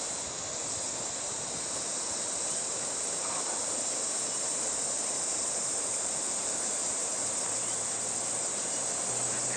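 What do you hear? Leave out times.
A dog swimming in floodwater with light splashing, over steady wind and water noise and a constant high hiss.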